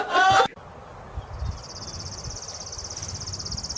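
A person's voice cut off short just under a second in. Then, from about two seconds in, a steady, rapid, high-pitched songbird trill.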